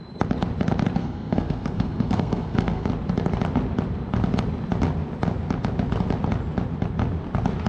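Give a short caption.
Sonny Fireworks sky shot aerial fireworks bursting overhead.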